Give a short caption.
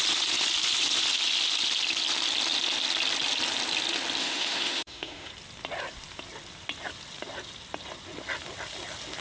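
Chopped onions hitting hot oil in a large metal kadai.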